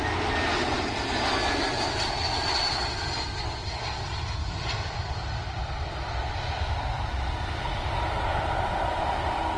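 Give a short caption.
Airbus A320-200 twin jet engines on final approach passing close overhead.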